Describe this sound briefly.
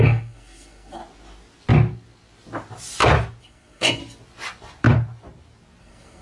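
Ryobi RLM140SP's painted steel mower deck knocking and thudding against a workbench as it is handled and turned over: a string of about eight separate knocks.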